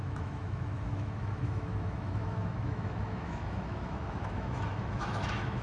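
A vehicle engine running with a steady low rumble, and a brief higher sound near the end.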